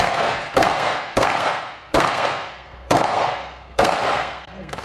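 Six pistol shots from a Glock fired in quick succession, at uneven spacing of well under a second to about a second, each crack followed by a long echoing tail across the range.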